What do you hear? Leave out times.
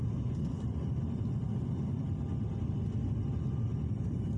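Cabin noise of an ATR 72 turboprop airliner on approach: a loud, steady deep rumble of the engines and propellers, with a faint steady whine above it.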